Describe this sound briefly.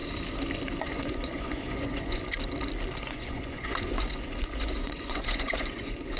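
Mountain bike riding fast down a dirt singletrack: a steady rush of tyres and air.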